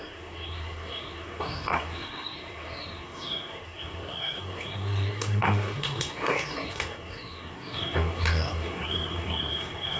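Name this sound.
spoon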